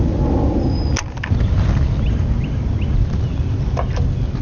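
Baitcasting rod and reel handled for a cast: one sharp click about a second in, then a few fainter ticks, over faint steady low background noise.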